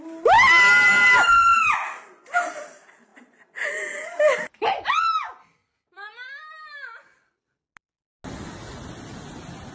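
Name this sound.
scream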